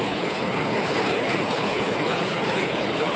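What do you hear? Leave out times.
New York City subway train running, heard from inside the car: loud, steady noise of the train moving on the rails, with a faint high tone coming and going.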